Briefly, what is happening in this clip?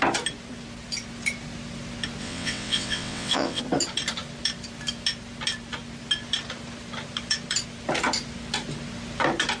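Chopsticks and porcelain bowls clinking as two people eat noodles: a scattered run of small sharp clicks and clinks over a low steady hum.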